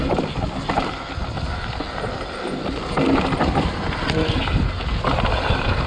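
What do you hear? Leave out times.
Full-suspension mountain bike (an Orange Stage 6) descending a rough dirt trail at speed: tyres rolling over dirt, roots and leaves, constant rattling and knocking of the bike, and wind buffeting the camera microphone.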